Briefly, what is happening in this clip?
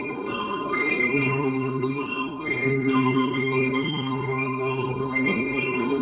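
Metal chimes ringing in many overlapping struck notes, played as part of an improvised percussion soundscape.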